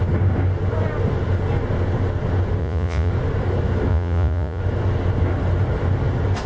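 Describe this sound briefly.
Amtrak Illinois Zephyr passenger train running at speed, heard from inside the rear car: a steady low rumble of the wheels on the rails, with a few faint clicks.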